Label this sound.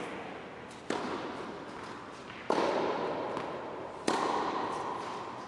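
tennis ball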